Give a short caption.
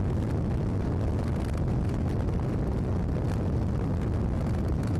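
Skater powerboat's Chief Custom racing engines running at high speed. A loud, steady drone mixes with wind buffeting the microphone.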